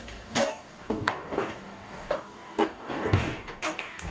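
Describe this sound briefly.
Kitchenware being handled: a string of separate knocks and clinks of pans, dishes and utensils.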